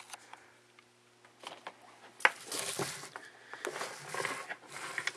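Handling noise: faint clicks, then from about halfway a few short bursts of rustling and clatter as a battery lead and small hand tools are moved around on the workbench.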